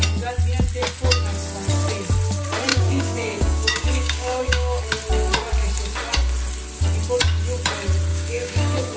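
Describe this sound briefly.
Onions frying in oil in a stainless steel pan, sizzling, while a metal spoon stirs them with frequent light scrapes and clicks against the pan.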